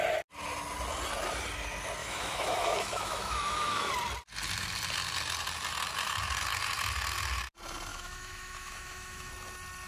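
Small electric motors and plastic gearboxes of remote-control toy construction vehicles whirring, in short clips separated by abrupt cuts. The last clip holds a quieter, steadier whine.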